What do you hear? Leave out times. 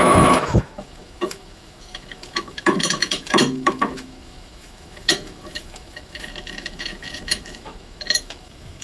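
End mill turned by a TV-7M school lathe cutting a metal workpiece.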